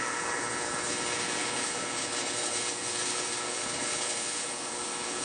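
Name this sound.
welder and band saw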